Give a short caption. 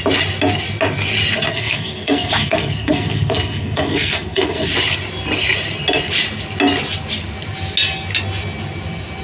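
Whole spices (fennel, cumin, carom and fenugreek seeds) dry-roasting in a pan, stirred with a spatula that scrapes and clicks against the pan in irregular strokes.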